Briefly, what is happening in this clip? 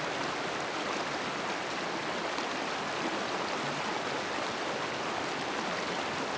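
Steady rushing of a flowing stream, an even wash of water noise that stays level throughout.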